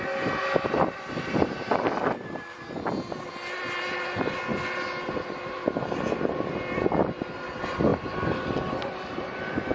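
Small internal-combustion engine of a fast radio-controlled model boat running flat out on a lake, a steady high-pitched buzz.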